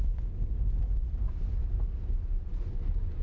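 Steady low rumble of a small Honda car heard from inside the cabin as it drives up an unpaved dirt road: engine and tyre noise, with a few faint ticks from the road surface.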